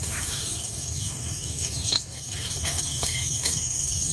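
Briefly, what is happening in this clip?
Kitchen knife chopping green onions on a wooden cutting board.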